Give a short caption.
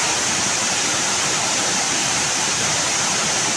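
Waterfall and rushing stream water pouring over rocks, a steady, even rushing noise that does not change.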